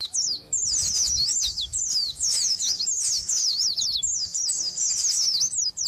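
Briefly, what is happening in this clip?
A flock of white-eyes (pleci) calling noisily.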